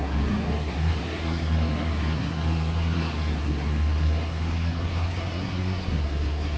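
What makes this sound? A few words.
vehicle engine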